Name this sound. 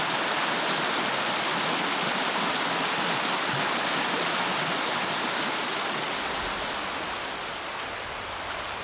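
stream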